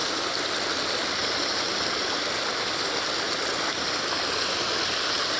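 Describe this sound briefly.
Water rushing steadily over a pond's stone spillway, a constant unbroken rush.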